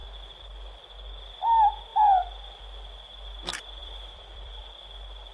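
Ruru (morepork owl) giving its two-note 'more-pork' call once, two short hoots about half a second apart, over a steady high-pitched background tone. A single sharp click about three and a half seconds in.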